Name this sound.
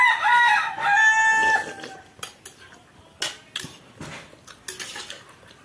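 rooster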